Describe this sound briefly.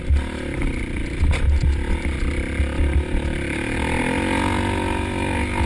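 Honda CRF150F dirt bike's single-cylinder four-stroke engine running under load on a rocky climb, its note rising and falling with the throttle. Heavy wind buffeting on the helmet microphone and scattered knocks from the bike jolting over rocks.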